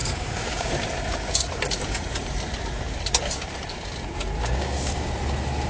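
Inside the cabin of a 1979 Ford Granada 3.0 with the Essex V6 running as the automatic car rolls slowly along a gravel track. Scattered light clicks and rattles sound over a steady low engine hum, and the hum grows fuller about four and a half seconds in.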